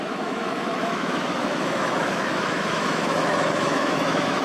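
Steady rushing background noise that slowly grows louder, peaking about three and a half seconds in.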